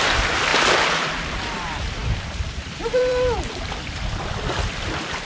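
Shallow seawater splashing in one surge that swells and fades over about two seconds: a hooked fish being fought and drawn through the shallows. A short, held call sounds near the middle.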